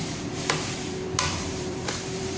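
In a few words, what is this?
drum parts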